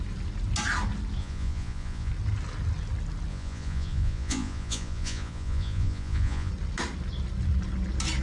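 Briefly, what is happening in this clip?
A metal ladle stirring chopped vegetables in a metal wok, scraping and knocking against the pan at irregular moments, over a steady low rumble and the soft sizzle of the vegetables cooking.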